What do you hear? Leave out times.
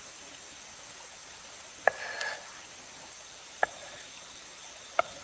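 Kitchen knife chopping small red chilies on a wooden cutting board.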